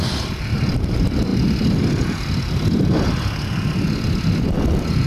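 2003 Suzuki DR-Z125's small single-cylinder four-stroke engine running under way at road speed, with wind rumbling over the helmet-mounted microphone.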